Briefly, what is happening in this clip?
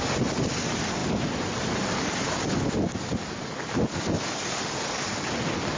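Steady rushing of wind over the microphone of a camera carried by a skier descending a piste, mixed with the hiss of skis running on packed snow.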